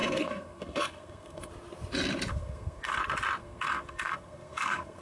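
A Tomy Plarail plastic toy train coach being handled: several short scrapes and clicks of plastic as it is moved on a wooden table and picked up and turned over in the hands.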